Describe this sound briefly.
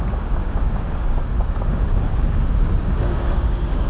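Road traffic at a city intersection: cars driving past in a steady rumble.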